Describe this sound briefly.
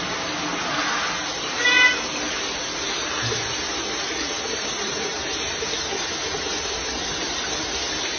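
Shower water spraying steadily onto a tiled shower floor and a cat standing under it.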